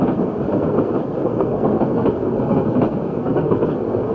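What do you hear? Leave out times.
A train running on rails: a continuous rattling noise threaded with many small clicks.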